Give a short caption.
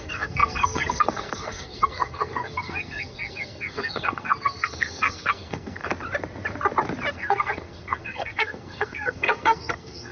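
Aseel chickens clucking in runs of short repeated notes.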